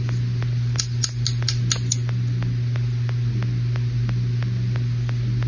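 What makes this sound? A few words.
iPod shuffle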